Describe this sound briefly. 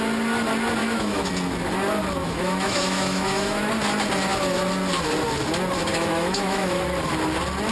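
Rallycross Toyota Corolla's engine heard from inside the cockpit at racing speed, running hard, its revs dipping and climbing again several times, over tyre and gravel noise.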